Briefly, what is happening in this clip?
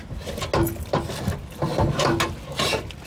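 Jack-It bike rack parts being worked into place on a trailer tongue jack: a hard plastic jack cover and the metal rack arm knock, click and rattle against each other in irregular strokes, with a few sharper knocks among them.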